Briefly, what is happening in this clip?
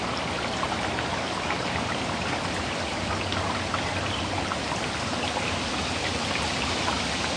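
Small creek running over rocks: a steady rush of water with many small sharp splashes and drips on top.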